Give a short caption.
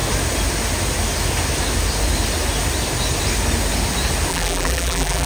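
Steady outdoor background noise: an even hiss with a low rumble underneath, and no distinct knocks or calls standing out.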